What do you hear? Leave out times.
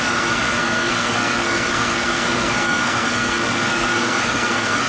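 Steady whir of a mechanical fan, with a constant high whine over a low hum and no change in speed.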